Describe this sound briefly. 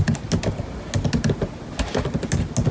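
Typing on a 2020 MacBook Pro 13-inch's built-in scissor-switch keyboard: soft, quick, irregular key clicks with a few short pauses.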